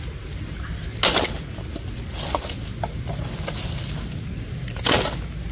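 Dry branches being gathered and piled for firewood: two sharp wooden knocks about four seconds apart, with lighter crackles of twigs and dry leaf litter between.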